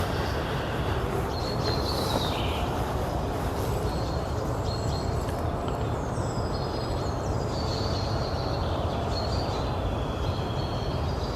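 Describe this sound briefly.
Small songbirds singing and calling in bare woodland, several short high phrases overlapping.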